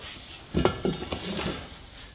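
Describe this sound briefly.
Metal clinks and knocks as the halves of a billet Subaru boxer engine case are handled and shifted on a workbench.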